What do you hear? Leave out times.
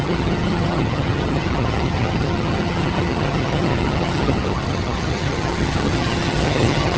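Low, steady rumble of a large motor yacht's engines and the rush of its wake as it passes close by.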